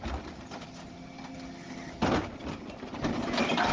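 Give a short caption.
Refuse lorry's rear bin lift tipping wheelie bins of glass, tins and plastic into the hopper, the contents crashing and clattering in repeated bursts several times, over the steady hum of the truck's engine and hydraulics.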